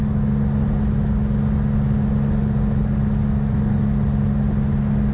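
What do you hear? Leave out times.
Triumph motorcycle engine, hauling a sidecar, running steadily at highway cruising speed: a constant drone with no change in revs, over a rumble of wind on the microphone.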